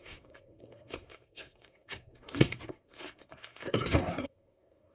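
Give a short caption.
Pink glossy slime with small beads mixed in, being stretched, squeezed and kneaded by hand: a busy run of sticky clicks, crackles and little air pops.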